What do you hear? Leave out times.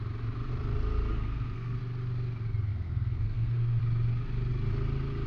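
ATV engine running under load as the quad climbs a steep slickrock ledge, its pitch rising and falling with the throttle.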